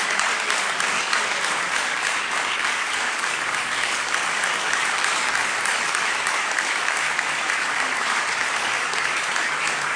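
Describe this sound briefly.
Audience applauding, a dense steady clapping of many hands.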